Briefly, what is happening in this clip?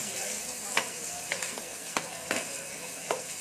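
Sliced onions sizzling in a metal wok while a spatula stirs them.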